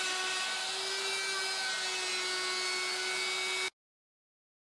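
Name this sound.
router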